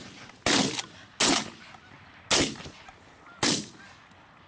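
Shotguns firing in a volley from several hunters: four sharp blasts spread over about three seconds, each dying away quickly.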